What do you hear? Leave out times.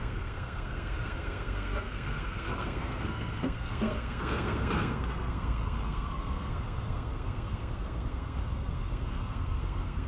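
Diesel engine of a medium-size bus running as the bus pulls slowly past at close range.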